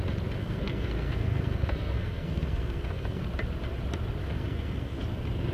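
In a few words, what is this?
scooter engine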